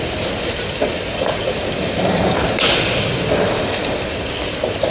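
Track bicycles riding past on the wooden boards of an indoor velodrome: a steady hiss of tyres and moving air in a reverberant hall, with a sharp click a little under three seconds in.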